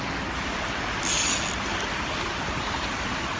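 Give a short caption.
A small mountain stream running steadily.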